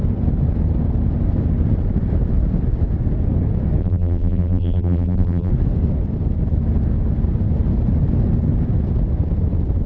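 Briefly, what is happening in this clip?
Honda CB1300 Super Bol d'Or's inline-four engine running at a steady cruise, mixed with heavy wind rush on the microphone from riding at speed.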